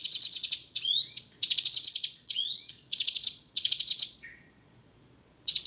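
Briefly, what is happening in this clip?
Ciblek gunung (hill prinia) calling loudly.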